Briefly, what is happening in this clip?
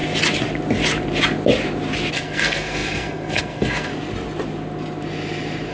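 Fingers rubbing and scraping crumbly instant mashed potato and water in a plastic mixing bowl.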